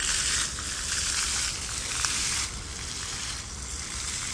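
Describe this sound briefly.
Fountain jets spraying and water splashing down in a steady hiss, with a fluctuating low rumble underneath.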